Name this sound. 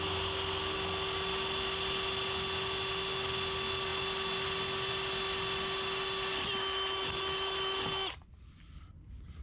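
power drill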